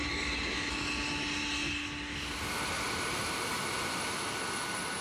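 An F-22 Raptor's twin Pratt & Whitney F119 turbofan engines running with a steady whine as the jet taxis. About two and a half seconds in, the whine's tones drop away, leaving a steady jet hiss.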